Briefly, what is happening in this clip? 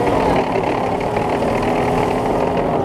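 FV432 armoured personnel carrier driving, its engine and tracks running steadily, with the engine note drifting slightly up and down.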